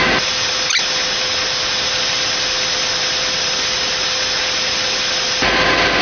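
xTool S1 laser engraver running steadily with its fans on. Then its sound is sped up 25 times: a high hiss with thin steady tones and a brief rising squeal about a second in. The steady running sound returns near the end.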